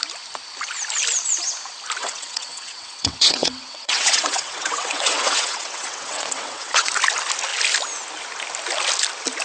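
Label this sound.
kayak paddle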